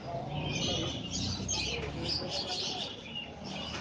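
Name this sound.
birds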